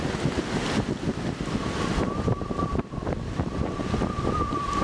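Wind buffeting the microphone in uneven gusts, with many sharp clicks and crackles. From about one and a half seconds in, a steady high whine wavers slightly above it.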